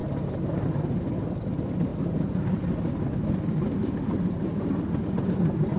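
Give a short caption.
Cambodian bamboo train (norry) running along the rails, heard from on board: a steady drone from its small engine mixed with the rumble of its wheels on the track.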